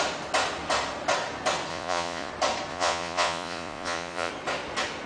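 Sulphur-crested cockatoo eating seeds from a spoon held in its foot: its beak makes a quick series of sharp clicks, about three a second, that stop shortly before the end.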